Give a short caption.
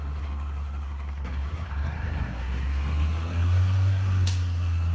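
Freightliner M2 garbage truck's diesel engine running steadily while its Amrep HX-450 automated side-loader arm lifts and dumps carts, with sharp knocks and bangs from the carts and lids.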